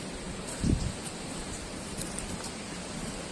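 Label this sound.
bird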